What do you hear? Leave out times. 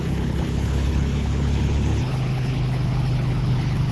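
A vehicle's engine running steadily under road and wind noise, heard from on board while the vehicle moves.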